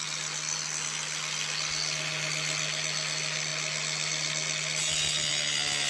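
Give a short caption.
Angle grinder cutting a notch out of a ceramic wall tile: the motor runs steadily with a hissing cut, dipping briefly a few times as the disc is moved through the tile.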